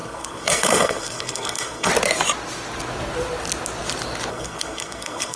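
A foil trading-card wrapper crinkling as it is cut with scissors, in two short bursts about a half and two seconds in, with faint rustling between. The pack is hard to open.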